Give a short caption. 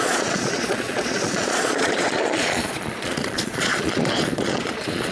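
Quad roller-skate wheels rolling and scraping on an asphalt street, an uneven rumble that swells a few times.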